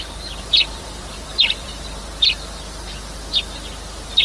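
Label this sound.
animal calls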